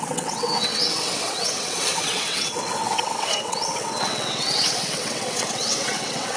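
Forest ambience: short, high, rising chirps repeat every second or so over a steady hiss, with a buzzing hum that comes in briefly about three seconds in.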